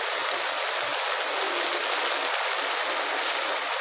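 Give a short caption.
Goat-liver masala sizzling in an aluminium pan on a gas stove.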